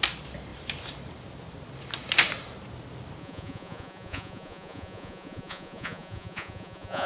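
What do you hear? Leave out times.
A cricket chirping in a steady high trill.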